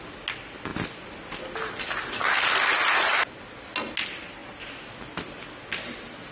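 Snooker balls clicking: sharp single knocks of cue on ball and ball on ball, half a dozen in all. A short burst of audience applause swells about two and a half seconds in and cuts off suddenly.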